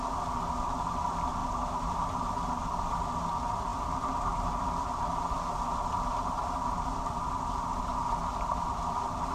Nolenai, Lithuania, little dam
some kind of little dam with water falling down. recorded with small omnis and LOM geophone on the construction of the dam
Utenos rajono savivaldybė, Utenos apskritis, Lietuva, 21 March